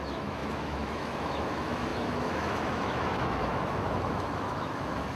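A motor vehicle drives past close by over steady street traffic noise, its engine and tyre sound swelling to a peak a little past the middle and then easing off.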